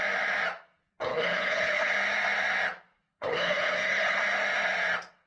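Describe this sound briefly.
A pig screeching over and over while held for hoof trimming, a sign of its distress at being restrained.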